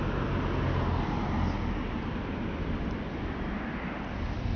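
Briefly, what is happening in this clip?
Road traffic.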